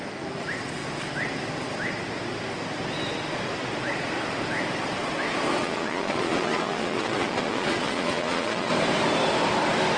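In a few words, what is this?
outdoor ambience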